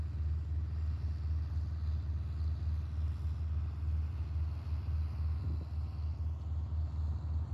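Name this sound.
tractor engine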